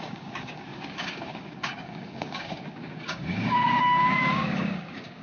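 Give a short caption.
Ford 302 V8 in a 1936 Ford pickup accelerating away.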